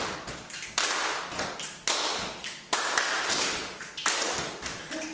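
A group of people clapping hands and stamping feet together in a steady rhythm, a sharp loud strike about once a second.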